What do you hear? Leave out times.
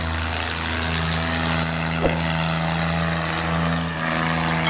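New Holland 3630 tractor's diesel engine running steadily as it hauls a heavily loaded trolley.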